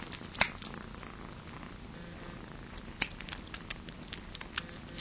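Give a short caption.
Steady purring of Abyssinian cats as the kittens nurse on their mother, broken by scattered small sharp clicks.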